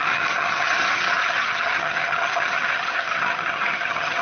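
Cooking oil sizzling in a non-stick frying pan where a whole chicken has been fried, a steady hiss full of fine crackles.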